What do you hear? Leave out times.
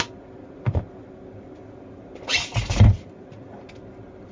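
Handling noises of bare power-supply circuit boards being moved and set down on a cutting mat: a few sharp clicks.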